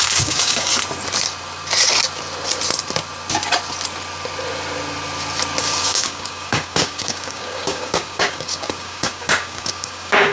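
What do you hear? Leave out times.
Trading cards and plastic card holders being handled.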